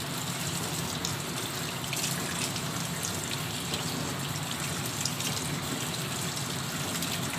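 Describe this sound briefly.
Water from a kitchen tap running onto hands and into a stainless steel sink.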